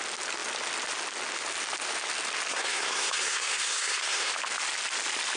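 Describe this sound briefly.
Masala- and cornflour-coated Spanish mackerel pieces deep-frying in hot oil in a large kadai: a dense, steady sizzle. The sizzle changes abruptly in level several times.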